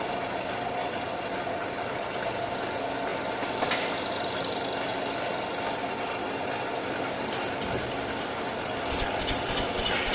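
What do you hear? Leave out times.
Heavy-duty belt-driven lathe and workshop machinery running with a steady mechanical hum.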